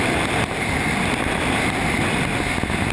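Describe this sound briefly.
Loud, steady rush of freefall wind blasting over a camera microphone.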